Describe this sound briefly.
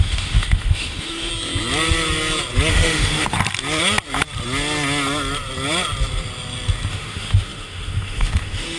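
Small two-stroke engine of a youth 50cc automatic motocross bike, revving up and down over and over as it is ridden hard around a dirt track. Sharp knocks from the bike hitting bumps cut through it again and again.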